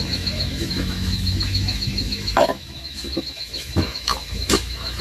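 A cricket's high, fast-pulsing chirp keeps on throughout, over a low hum that fades about one and a half seconds in. A few sharp clicks and knocks cut across it, the loudest about two and a half seconds in.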